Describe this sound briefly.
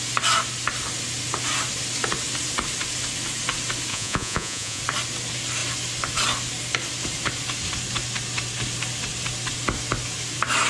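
Chef's knife chopping fresh rosemary and thyme on a plastic cutting board.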